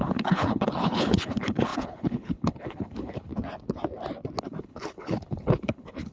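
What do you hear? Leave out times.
Phone handling noise while walking on dry sand: clothing and fingers rubbing and scraping over the microphone, with irregular footfalls in the sand.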